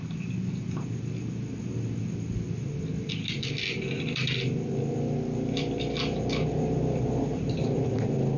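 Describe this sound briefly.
A cat crunching dry kibble from a plastic bowl.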